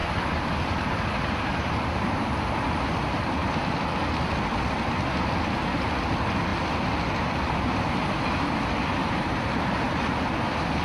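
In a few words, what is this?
combine harvester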